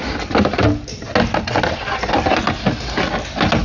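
A string of sharp clicks and knocks from a hard plastic bit-set case being handled and its snap latches opened.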